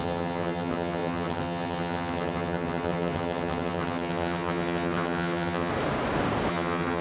Shimen District, 新北市 - the waves
Big waves, sound of the waves
Zoom H4n+Rode NT4(soundmap 20120711-14 )